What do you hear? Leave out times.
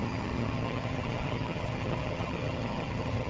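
Motorcycle engine running at road speed, heard from a camera mounted on its fuel tank.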